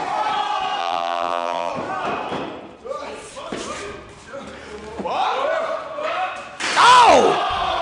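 Voices shouting as wrestlers brawl. Near the end comes the loudest sound: a sudden crash of a body slammed into the chain-link steel cage, which rattles the cage against the wall. A loud shout is heard with the crash.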